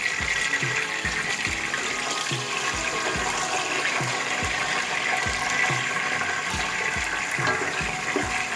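Potato chunks sizzling in hot soybean oil in a deep pot, a steady hiss, stirred with a wooden spatula. Soft low knocks come about twice a second throughout.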